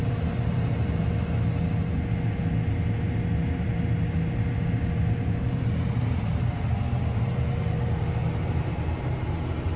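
Steady drone of a self-propelled crop sprayer's engine, heard from inside its cab as the machine drives along the rows spraying. The noise holds even throughout, with a faint steady whine above it.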